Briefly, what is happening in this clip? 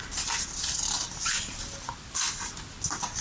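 Stiff cardboard picture cards being handled and sorted by hand.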